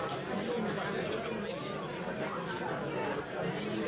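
Many people chatting at once in a large room, an overlapping babble of conversation with no single voice standing out, and one small click shortly after the start.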